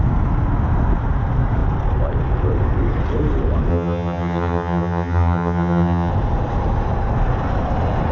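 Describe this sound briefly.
Steady wind rush and road noise on the microphone while riding a Talaria Sting R electric dirt bike, with no breaks or sudden events.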